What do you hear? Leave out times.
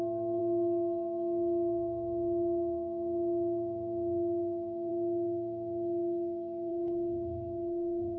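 A large brass singing bowl, struck just before, ringing on in a sustained tone with fainter overtones.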